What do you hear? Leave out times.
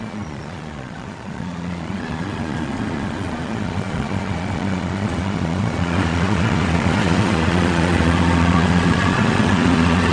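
Bus diesel engine running.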